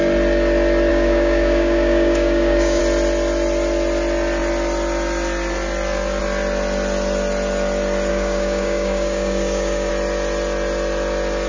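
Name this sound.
spray gun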